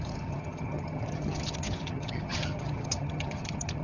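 Steady low rumble of an electric InterCity 225 train running at speed, heard from inside a Mark 4 passenger coach, with faint scattered clicks and crackles over it.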